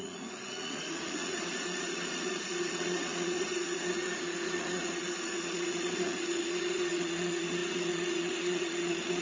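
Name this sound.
blender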